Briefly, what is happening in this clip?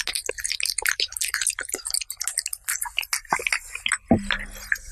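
A cat chewing raw beef slices, close-miked: a fast, uneven run of clicks and smacks.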